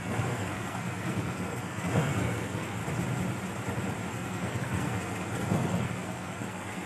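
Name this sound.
cat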